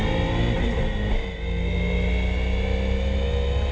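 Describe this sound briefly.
Turbocharged SR20DET four-cylinder in a Nissan 240SX pulling hard on track, heard from inside the cabin.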